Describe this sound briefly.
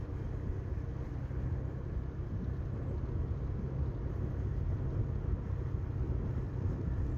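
Motorbike engine running steadily under way, with road and air noise, heard from on the moving bike.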